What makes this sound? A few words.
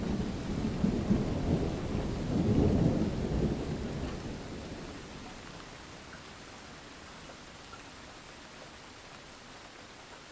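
rain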